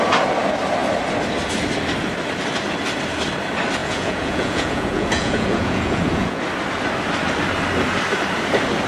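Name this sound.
train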